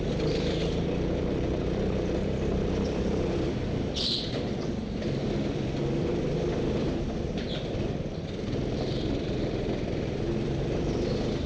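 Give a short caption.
Indoor rental go-kart engines running hard close to the microphone, revving as the karts pull out of the pit lane and lap the track.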